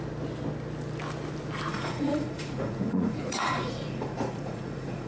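Metal serving spoon scooping soft pot pie filling and clinking against a dish: a few faint scrapes and taps, then one sharp clink about three seconds in.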